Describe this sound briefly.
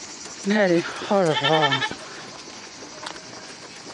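Miniature goats bleating.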